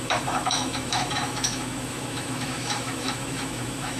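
Light, irregular clicks and taps of metal parts being handled as the lathe's arm is put back on, several in quick succession over the first second and a half and then fainter and sparser, over a steady low hum.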